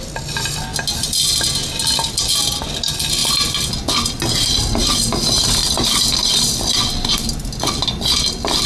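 Whole spices tipped into a dry kadai and stirred with a spatula for dry-roasting: a dense rattling and scraping of seeds against the pan. It stops abruptly about a second before the end.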